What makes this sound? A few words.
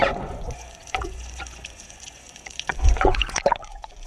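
water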